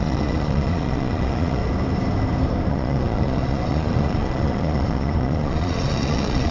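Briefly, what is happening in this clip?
A wood lathe running with a steady hum while a turning tool cuts the spinning wooden vase blank.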